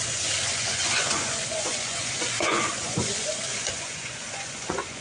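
A spatula scraping and knocking against the inside of a pressure cooker as jackfruit pieces, onion and spices are stirred while frying in ghee, over a faint sizzle. A few separate scrapes, the loudest about two and a half seconds in, with a sharp clink near four seconds.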